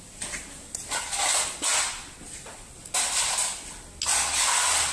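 Hands working small steel parts of a disassembled Jericho 941 FB pistol: soft rustling handling noises three times, and one sharp click about two seconds in.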